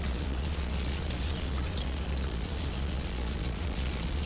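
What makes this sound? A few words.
sizzling food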